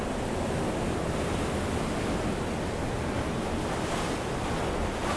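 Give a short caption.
Ocean surf breaking and washing over a rocky shore at the foot of a cliff, a steady rush of foaming water.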